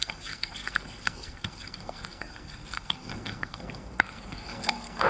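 Plastic spoon stirring a thick yogurt and spice marinade in a glass bowl: wet squelching with frequent small clicks of the spoon against the glass. A louder, brief rush of noise comes about four and a half seconds in.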